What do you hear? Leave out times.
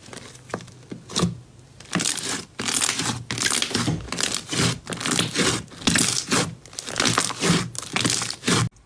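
Slime being pressed and squeezed by hand, giving runs of sharp crackling pops as trapped air pockets burst.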